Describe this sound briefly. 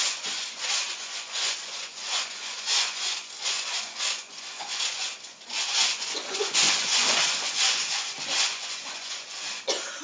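Scuffling on a trampoline: repeated bumps and rustles as bodies hit and slide on the mat, with short grunts, coughs and hard breathing from the wrestlers.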